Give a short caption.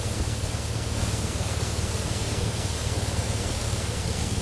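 Motorboat running at towing speed: a steady engine drone under heavy wind rumble on the microphone, with the rush of the churned wake.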